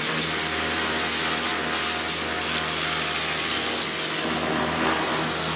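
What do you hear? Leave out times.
Pressure washer running steadily, its jet hissing against the van's bare steel interior panels as it strips off old expanding foam, with the steady hum of the pump underneath.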